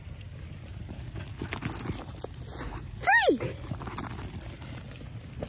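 Dogs running up over wood chips with collar tags and harness jingling, and one short, high dog bark rising and falling in pitch about three seconds in.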